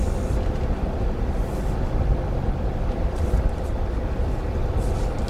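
Steady low engine and road rumble heard inside the cabin of a moving 2013 Daihatsu Move Custom RS kei car, with a faint steady hum over it and a light hiss that swells a few times.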